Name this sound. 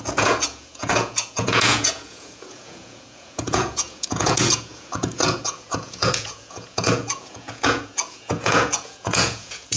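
scissors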